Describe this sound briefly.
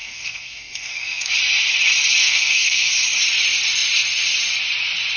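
Air hissing slowly out of a leaking air tank.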